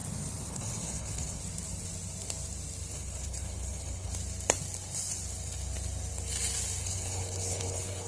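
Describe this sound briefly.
Yellow croaker marinated in sambal, grilling in a wire basket over charcoal, sizzling steadily, with a few sharp pops.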